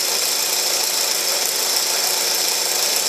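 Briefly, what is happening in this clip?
Film projector running steadily: an even motor whir and mechanical rattle with a constant hiss, heard in place of a soundtrack while silent home-movie film is shown.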